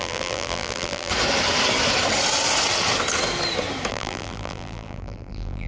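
Homemade RC dump truck running across rough concrete: motor and gear whine with tyre rumble, growing louder to about two and a half seconds in, with one sharp knock, then dropping away as the truck slows.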